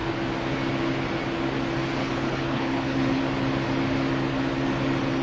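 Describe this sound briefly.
Air King box fan coasting down after being switched off, its slowing blades giving a soft steady rush of air over a steady low hum.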